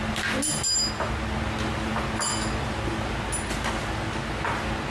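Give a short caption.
Dishes being washed at a sink: about eight separate clinks and knocks, several with a short metallic ring, over a steady low hum.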